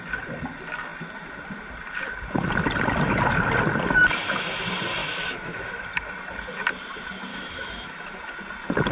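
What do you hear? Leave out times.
Scuba diver breathing through a regulator underwater.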